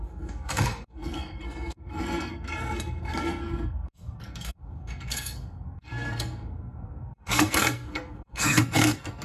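Metal parts scraping and rubbing as threaded-bar spring spacers and their nuts are fitted to a mobility scooter's rear swing arm. The sound comes in several short stretches with abrupt cuts between them, and is loudest near the end.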